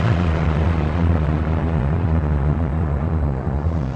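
A steady, low, noisy rumble that eases off slightly near the end.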